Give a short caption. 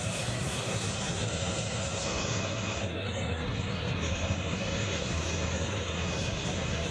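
Steady low rumble of motor traffic.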